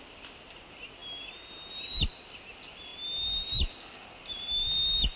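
Bald eagle calling: three high whistled calls, each rising slightly, about a second long and cut off by a sharp click. These are alert calls.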